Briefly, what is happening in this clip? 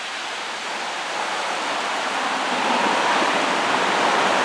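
Wind rustling through the leaves of trees.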